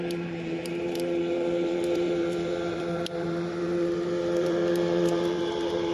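A boat's outboard motor running at a steady pitch out on the river, with a campfire crackling and popping over it.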